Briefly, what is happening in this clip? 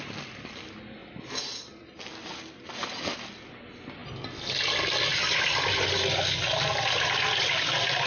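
A rooster crowing several times.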